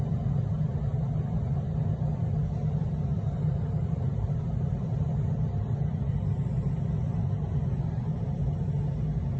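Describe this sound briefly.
Steady low rumble of a jet airliner in flight, heard inside the cabin: turbofan engine and airflow noise, unchanging throughout.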